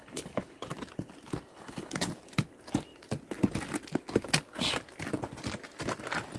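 An irregular clatter of sharp clicks and knocks, several a second, with some softer rustling between them.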